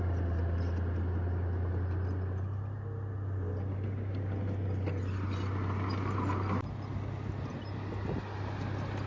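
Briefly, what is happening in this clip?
Small crawler bulldozer's diesel engine running under load as it pushes dirt and rock, a steady low drone that dips briefly a few times, with short clanks over it.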